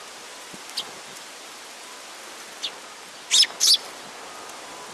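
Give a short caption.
Eurasian tree sparrows giving a few short, sharp chirps.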